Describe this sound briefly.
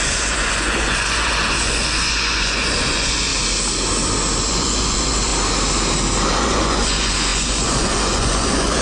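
Oxy-fuel cutting torch burning with a steady hiss as it cuts through scrap metal.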